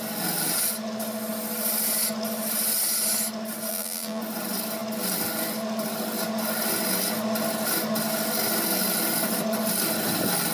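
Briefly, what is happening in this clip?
Wood lathe motor humming steadily while a hand-held turning tool cuts into a spinning glued-up laminated wood blank.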